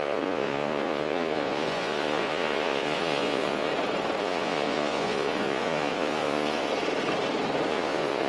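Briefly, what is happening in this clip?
Helicopter flying close by, its engine and rotors making a loud, steady drone that does not break or fade.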